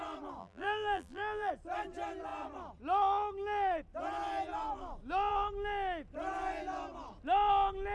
Opposite Moravian Mission Church, Zangsti Rd, Leh - Leh - Ladak - Inde
Leh - Ladak - Inde
Dans l'une des rues principales du centre ville, je croise une manifestation revendiquant le Tibet Libre !" (Free Tibet !)
Fostex FR2 + AudioTechnica AT825